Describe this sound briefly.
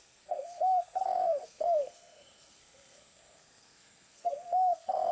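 Spotted dove cooing.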